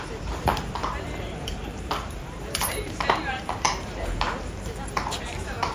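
Tourists' voices chattering, broken by a string of sharp clinks and knocks, a little under two a second: the cavalry horse's hooves on the stone floor of the sentry box and its metal bit and tack jingling as it stands.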